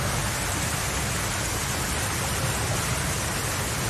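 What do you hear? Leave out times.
Storm noise: a steady rush of wind and rain, with heavy low wind rumble on the microphone.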